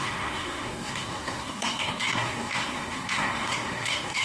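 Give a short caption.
Scattered light clicks and rattles of a plastic belt buckle and carrier being pushed along inside a curtain track.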